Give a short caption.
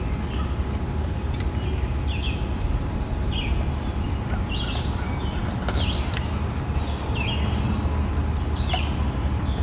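Wild songbirds chirping.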